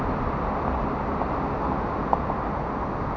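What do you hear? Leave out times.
Steady background rumble and hiss of a station concourse, with a few faint clicks.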